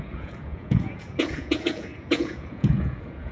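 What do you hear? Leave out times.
A marching parade unit keeping time.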